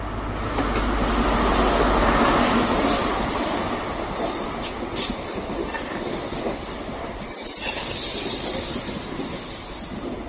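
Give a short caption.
An InterCity 125 High Speed Train (Class 43 diesel power car hauling Mark 3 coaches) running slowly past along the platform: a steady rumble of engine and wheels on the rails.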